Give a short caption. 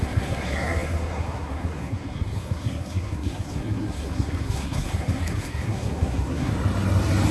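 Road traffic going by: a steady low engine hum.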